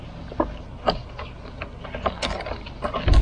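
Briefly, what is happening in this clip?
Scattered clicks, knocks and short scrapes of hand work in a car engine bay: plastic fuse-box and battery-box parts being pressed into place and a wrench clinking on metal.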